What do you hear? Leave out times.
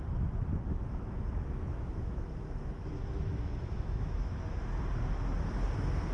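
Wind rumbling on the microphone of a camera riding on a moving bicycle, over city street traffic noise.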